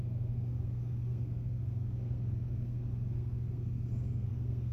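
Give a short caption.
A steady low hum that holds one pitch and level, with no other clear sound.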